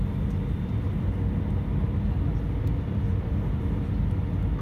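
Steady low roar of an airliner's jet engines and rushing air, heard from inside the passenger cabin during the descent to land.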